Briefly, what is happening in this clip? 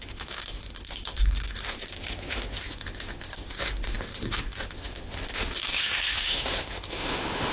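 A baseball card pack's wrapper being torn open and crinkled by hand. It is faint.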